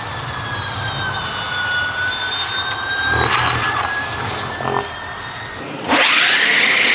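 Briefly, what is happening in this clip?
Audi Sport ABT Schaeffler Gen2 Formula E car's electric powertrain whining, the high-pitched whine sweeping up and down as the car accelerates and lifts.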